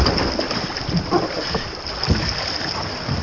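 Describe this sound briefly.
Kayak paddle strokes and splashes with irregular dull knocks of paddle and hull, over a steady rush of river water.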